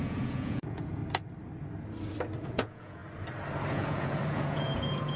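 Combine harvester running, heard from inside the cab, with a couple of sharp clicks. Near the end come four short high beeps: the cab's warning alarm going off as the machine is shut down with parts still spinning.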